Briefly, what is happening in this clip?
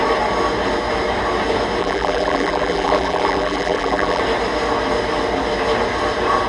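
Harbor Freight horizontal metal-cutting band saw running steadily, its blade cutting through a metal rod.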